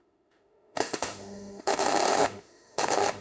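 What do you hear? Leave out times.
Electric arc welder laying short tack welds on steel angle iron.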